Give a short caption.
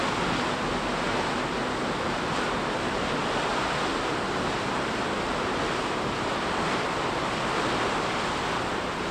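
The cruise ferry M/S Baltic Princess passes close by, making a steady rushing noise of hull wash and machinery, with a faint low hum coming and going.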